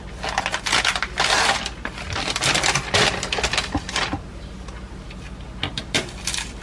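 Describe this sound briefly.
Plastic packaging crinkling and rustling, with light taps and clicks, as plastic-wrapped laver sheets and a cardboard sheet from a triangle gimbap kit are handled on a wooden cutting board.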